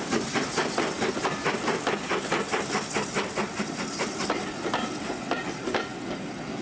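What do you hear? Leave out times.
BR Standard Class 9F 2-10-0 steam locomotive 92214 pulling away from a stand.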